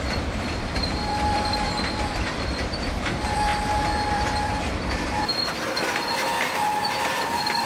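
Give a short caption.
A freight train of boxcars and covered hoppers rolls past close by, its steel wheels rumbling and clacking over the rail joints. A thin, high steady squeal from wheels against the rail comes and goes over the rumble.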